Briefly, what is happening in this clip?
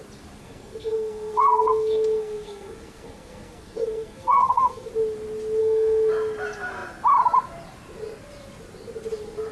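Zebra dove (local Javanese perkutut) cooing.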